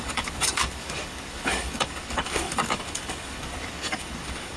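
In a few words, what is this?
metal chassis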